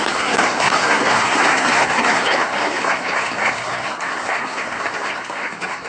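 Audience applauding, with a few sharp, loud claps close to the microphone at the start; the applause thins and dies away near the end.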